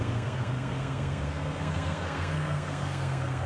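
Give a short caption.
Heavy diesel trucks, a Mack prime mover among them, rumbling past in slow traffic, the engine note rising and falling as they go by. Short police siren whoops cut through.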